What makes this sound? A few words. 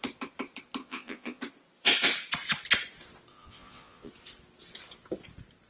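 dog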